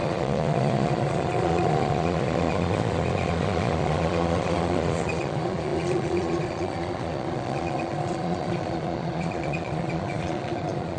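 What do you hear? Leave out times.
Scania L94UB bus heard from the passenger saloon while under way: diesel engine running with the whine of its ZF automatic gearbox, several tones rising and shifting with road speed.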